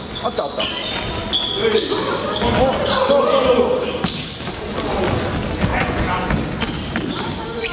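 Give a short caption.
A basketball game on a wooden gym floor: the ball bouncing repeatedly as it is dribbled, with players' voices calling out throughout.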